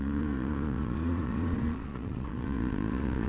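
Honda Varadero 1000 XL's V-twin engine running steadily as the motorcycle rides along, its pitch shifting slightly around the middle.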